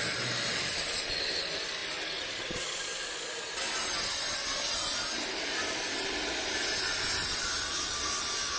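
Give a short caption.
Angle grinder cutting into a stucco wall, the disc grinding continuously with a harsh, gritty noise.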